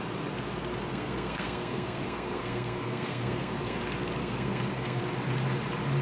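Raw chicken pieces sizzling steadily in hot oil and garlic-ginger paste in a wok, turned with a wooden spoon.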